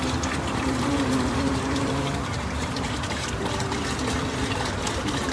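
Steady hiss of water being poured or sprayed while plants are watered, with a faint wavering buzz of bumblebees working lavender flowers.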